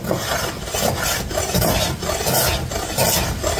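Chef's knife slicing a carrot into rounds on a wooden cutting board: an uneven run of short knocks, two or three a second, as the blade cuts through and strikes the board.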